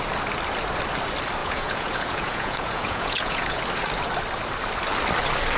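Steady flowing water of a small mountain creek, with a few faint brief clicks around the middle.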